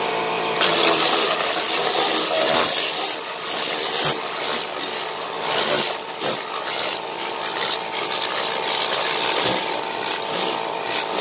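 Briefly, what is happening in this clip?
Irregular scrubbing and rubbing strokes on a cloth vehicle seat's upholstery, over the steady hum of a running motor. The strokes are thickest in the first two-thirds.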